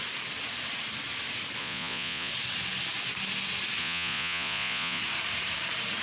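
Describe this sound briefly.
N-gauge model trains running on the track, a steady hissing whir of small motors and wheels on rails, with an occasional light click.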